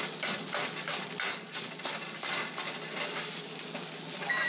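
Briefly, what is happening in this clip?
Canned tuna sizzling in a cast iron skillet while a utensil stirs and scrapes it with rapid clicks against the pan.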